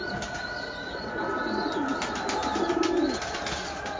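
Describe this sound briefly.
Flock of domestic pigeons cooing, many short low coos overlapping, with a steady run of high, quick chirps from another bird above them and a few light clicks.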